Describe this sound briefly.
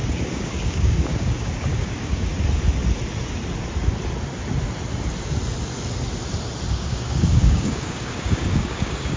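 Wind buffeting the microphone.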